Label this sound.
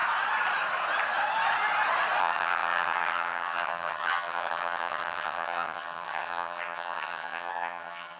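audience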